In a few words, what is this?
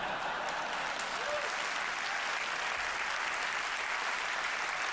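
audience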